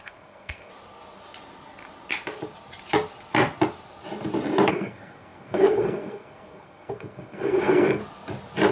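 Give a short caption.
Plastic K'nex rods and connectors being handled and snapped together by hand: scattered sharp clicks as pieces lock in, with short bursts of plastic rattling and rubbing as parts are fitted.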